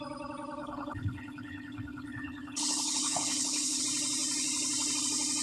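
Homemade air compressor, a washing-machine motor belt-driving a car AC compressor, running with a steady hum; the hum dips slightly in pitch about a second in. About halfway through, a loud, steady hiss of compressed air starts at the hose and tyre valve.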